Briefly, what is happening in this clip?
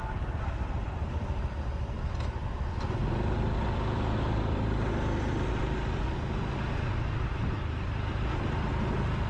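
Honda Super Cub C125's single-cylinder engine running under way, with road and wind noise.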